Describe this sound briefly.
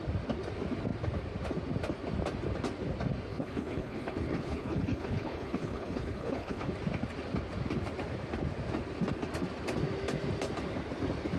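A steam-hauled heritage train's wooden passenger carriages running along the line: a steady low rumble with the wheels clicking over rail joints.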